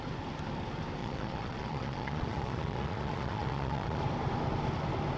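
Tour boat's engines running as it motors by, a low rumble that grows a little louder about halfway through.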